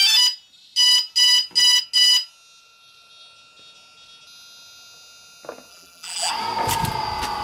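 DJI Phantom 2 Vision quadcopter powering up. It plays a quick rising run of startup tones, then four evenly spaced beeps. About six seconds in, its motors start and the propellers spin up to a steady whir.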